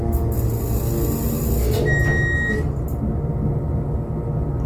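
Steady low hum of an MEI hydraulic elevator's pump motor, heard inside the car during a ride up. A single short beep sounds about two seconds in, and the higher background hiss cuts out soon after.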